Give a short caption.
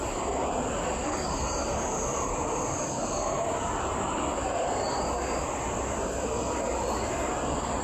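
Steady room noise under a continuous high, thin whine, with a few faint short chirps and no distinct event.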